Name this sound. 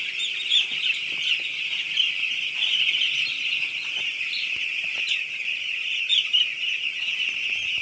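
chicks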